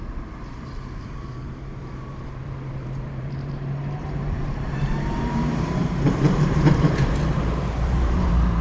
rašínovo nábřeží, House martins feeding
House martins feeding at the heavy trafic at Výtoň. Just the day of the 150th anniversary of birthday of Gustav Mahler.The Botič creek estuary is just few meters from here, and perhaps good resource of insect.